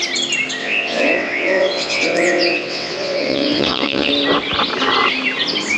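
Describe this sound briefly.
Several birds singing and chirping outdoors, with many short high calls and trills, over a chorus of low, drawn-out notes repeating at a few different pitches. A few brief knocks break in.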